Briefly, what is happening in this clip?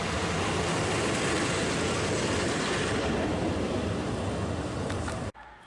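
Electric locomotive 362.001 (ES499.1001) approaching and passing along the platform track.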